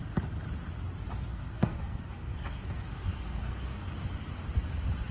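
Two sharp knocks of a soccer ball being kicked or striking the ground, about a second and a half apart, over a steady low rumble.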